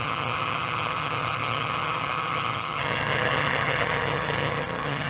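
Aircraft de-icing truck's engine running steadily, a low hum with a steady whine over it. The sound changes abruptly about three seconds in.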